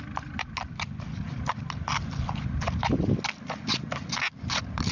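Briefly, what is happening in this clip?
Metal spoon clicking and scraping against the inside of a stone mortar while stirring a wet chili paste.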